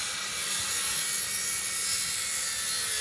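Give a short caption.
Circular saw cutting across a wooden 4x4 post.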